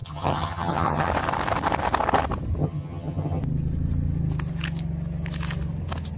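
Car tyre crushing a pile of dry fusilli pasta on asphalt, a dense crackling crunch lasting about two and a half seconds. Then a steady low car engine hum with a few sharp snaps of plastic being crushed.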